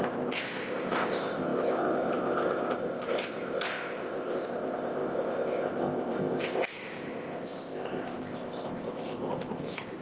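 Skateboard wheels rolling on street asphalt, a steady rough rumble, with several sharp clacks of the board a few seconds apart from tail pops and landings during flatground tricks. The rolling is quieter near the end.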